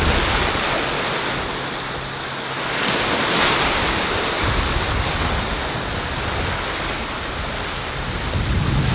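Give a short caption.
Ocean waves washing up on a sand beach.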